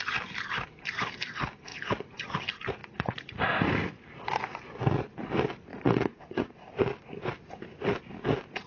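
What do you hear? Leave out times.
Crunching bites and chewing of a large crisp puffed-rice cracker: a dense, irregular run of sharp cracks with short lulls between bites.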